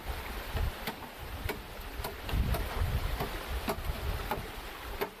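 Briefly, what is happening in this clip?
Running stream water.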